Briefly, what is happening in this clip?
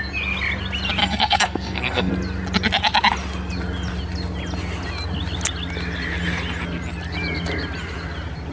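Goats bleating.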